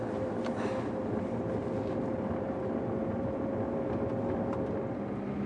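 A car driving: a steady drone of engine and road noise, with a thin steady whine that gives way to a lower hum about four and a half seconds in.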